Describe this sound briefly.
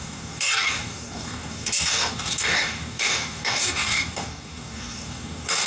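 Metal slotted spatula scraping and tossing penne and spinach around a stainless-steel frying pan in quick, irregular strokes, over a steady low hum.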